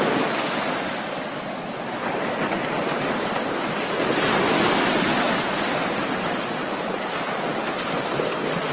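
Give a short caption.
Small bay waves washing up and draining back over a sandy beach.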